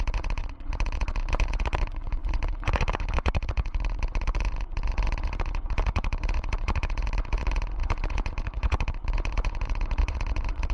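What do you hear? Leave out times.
Bicycle rolling fast over a gravel road: continuous rattling and tyre crunch from the bike on the rough surface, under heavy wind rumble on the microphone of a camera riding along with it.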